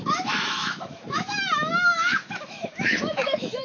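Boys laughing and yelling.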